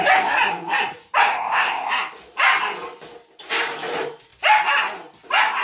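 German shepherd puppy barking over and over, roughly once a second.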